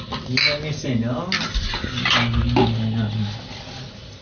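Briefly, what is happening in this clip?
Metal dishes and utensils clattering: light knocks.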